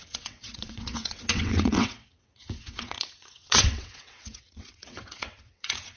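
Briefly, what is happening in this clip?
A homemade paper card pack being torn open and crumpled by hand: irregular crinkling and tearing.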